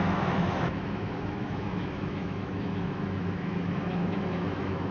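Krone Big X forage harvester working in standing rye, its engine and chopper giving a steady low drone, with a tractor running alongside. About a second in the higher hiss drops away abruptly and the drone carries on.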